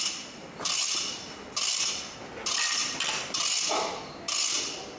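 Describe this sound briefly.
Rhythmic rasping scrapes of wooden household props, a washboard and rakes, used as percussion.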